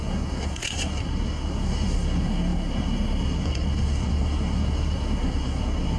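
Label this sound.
car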